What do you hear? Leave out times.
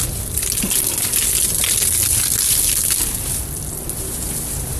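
Water from a garden hose spraying onto leaves and soil: a hiss that swells and fades as the stream moves across the plants.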